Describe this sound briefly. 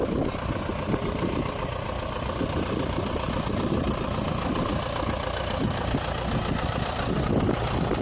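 Vintage tractor engine running at low speed with a steady, uneven chugging rumble as it tows a loaded trailer.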